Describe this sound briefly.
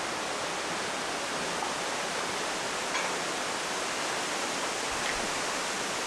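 Mountain torrent rushing through the gorge, a steady full roar of water with a few faint clicks on top.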